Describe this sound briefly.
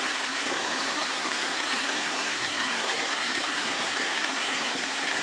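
Small stream spilling over a low drop of stones: a steady rush of running water.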